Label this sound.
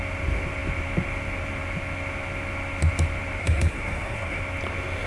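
electrical hum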